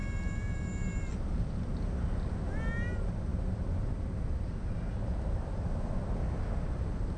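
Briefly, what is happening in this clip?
A brown tabby-and-white cat meowing in a cute voice, four separate times.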